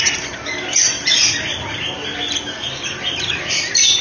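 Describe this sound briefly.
A flock of helicopter budgies (budgerigars) chattering, with a constant mix of short chirps and harsh squawks.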